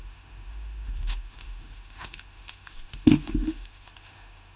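Hands handling craft supplies on a desk: low bumps and rubbing, then a few short, crisp clicks and snips, loudest a little past the middle.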